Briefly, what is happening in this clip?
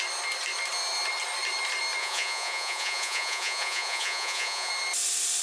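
Portable band saw cutting through a small block of steel.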